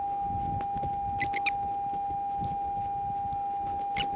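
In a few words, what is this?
tone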